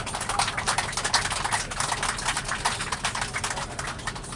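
Rapid, irregular clicking and rattling, several clicks a second, over the steady low drone of an airliner cabin.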